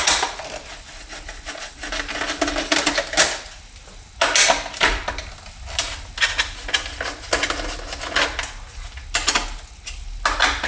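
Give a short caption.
Hands taking apart a 1972 Chevrolet C10 gauge cluster: plastic and metal parts clicking, tapping and rubbing against each other in irregular bunches with short pauses between.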